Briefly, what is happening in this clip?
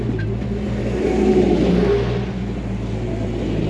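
Bobcat compact track loader's diesel engine running at working revs as it drags a grading attachment along a dirt trail, its note shifting a little as the load changes.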